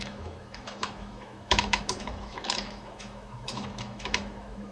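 Computer keyboard keys clicking in a few short scattered runs as code is typed, over a faint steady low hum.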